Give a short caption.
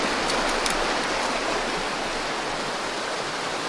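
Mountain creek rushing over rocks in a steady, loud wash of water noise.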